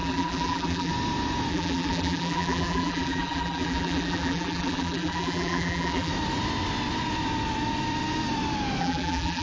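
The brushless motors and propellers of a GEPRC 35 cinewhoop FPV drone whine in flight, with a loud, fairly steady pitch over the hiss of prop wash. The pitch wavers slightly and dips briefly near the end.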